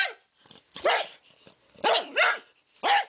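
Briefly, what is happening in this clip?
Pug barking in short, sharp barks, about eight in irregular bursts of one or two. It is alarm barking at a hat on the floor that it hates.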